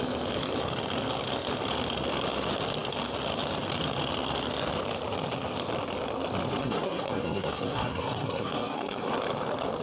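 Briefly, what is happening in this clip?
Plarail battery-powered toy train running on plastic track, heard from the camera car riding on it: a steady motor hum with a continuous rattle and small clicks of the wheels over the track.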